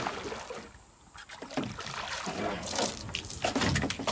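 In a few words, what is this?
fish splashing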